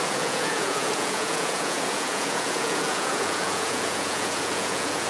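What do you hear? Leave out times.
Torrential rain pouring down in a steady, dense hiss, striking paving and foliage.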